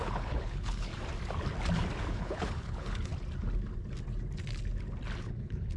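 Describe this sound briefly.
A boat's engine running steadily under way, with irregular swells of wind and water noise coming and going over it.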